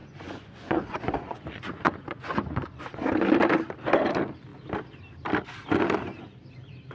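Clicks, knocks and scraping as the plastic carrying case of a Powerbuilt Kit 43 gear puller set is handled and opened, with louder scuffing stretches about halfway through and again near the end.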